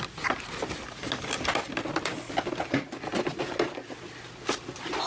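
A cardboard toy box being opened and handled: irregular short clicks, taps and scrapes of the cardboard flaps and insert, with a few sharper knocks.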